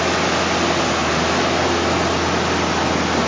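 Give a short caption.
Inside the cockpit of a Mudry CAP 10B aerobatic plane: its four-cylinder Lycoming engine and propeller running under a loud, steady rush of wind.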